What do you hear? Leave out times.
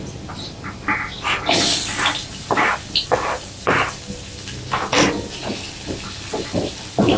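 Wooden spatula scraping and knocking against a wok while stir-frying chopped garlic and shallots, in irregular strokes, some with a brief squeak.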